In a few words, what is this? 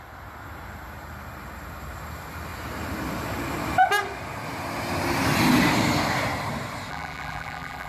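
train horn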